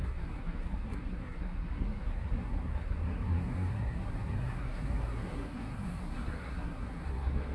中山區成功里, Taipei City - In the square outside the station
In the square outside the station, Traffic Sound
Binaural recordings
Zoom H4n+ Soundman OKM II